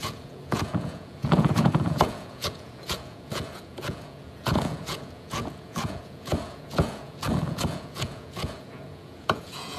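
Kitchen knife chopping spinach leaves on a wooden cutting board: an uneven run of knocks, about two a second, with a brief louder scuffing about one and a half seconds in.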